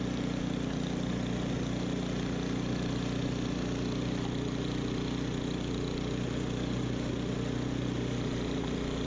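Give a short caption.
Craftsman two-stage tracked snowblower's engine running steadily under load while it augers and throws deep snow.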